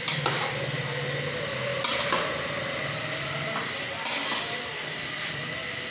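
Metal slotted spoon scraping and knocking against the sides of a large metal pot as grated carrots cooking in milk are stirred. There are about four strokes, roughly two seconds apart, over a steady low hum.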